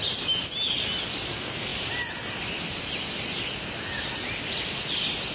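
Small birds chirping: many short calls scattered through, over a steady background hiss.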